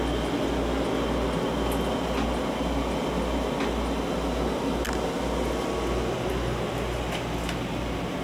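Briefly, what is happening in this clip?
Air-conditioning and ventilation running inside a vehicle cabin.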